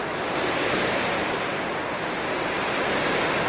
Montdardier, France - Wind in a fir
Wind is playing with the only fir of this small mountain. This makes powerful squall.
1 May 2016